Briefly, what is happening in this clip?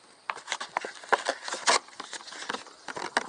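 Plastic packaging being pulled and torn open by gloved hands.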